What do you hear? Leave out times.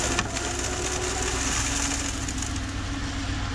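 Work truck running during salting: engine rumble under a steady whine.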